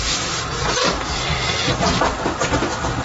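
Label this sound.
puzzle pieces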